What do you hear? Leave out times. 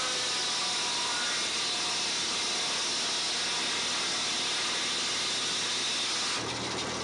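A circular sawmill's head saw and its power unit running steadily with an even hum.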